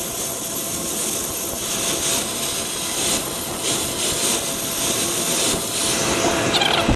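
Angle grinder running steadily against the steel flighting of a tulip auger, cleaning the metal before tack welding, with a constant whine. It shuts off abruptly near the end.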